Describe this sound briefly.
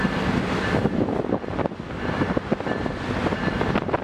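A string of diesel locomotives rolling slowly past, engines running and wheels on the rails, with wind buffeting the microphone.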